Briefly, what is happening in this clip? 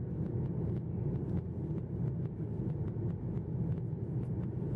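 Steady cabin noise inside a descending Boeing 737-900ER: a deep, unchanging drone of its CFM56-7B turbofan engines and the air rushing past the fuselage.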